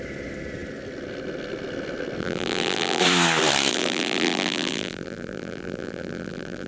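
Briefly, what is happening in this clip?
Rally motorcycle engine droning steadily.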